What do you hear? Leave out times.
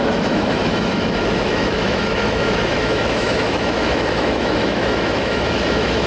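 Union Pacific freight train's locomotive horn sounding as the train passes.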